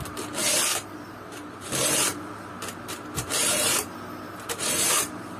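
Round file pushed across a chainsaw chain's cutter tooth: about four separate rasping strokes, a little over a second apart.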